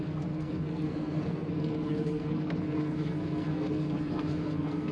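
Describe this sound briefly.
A boat's outboard motor running steadily at low speed, a constant hum with an unchanging pitch.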